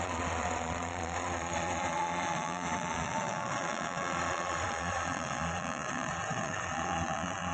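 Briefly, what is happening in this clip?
Massey Ferguson 385 tractor's four-cylinder diesel engine running under load while its front blade pushes soil, the engine note wavering up and down.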